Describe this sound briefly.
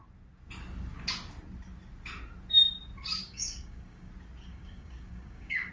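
African grey parrot making a string of short calls.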